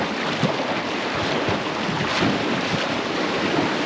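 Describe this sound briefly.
Fast-flowing river water rushing steadily around a small inflatable boat on the water.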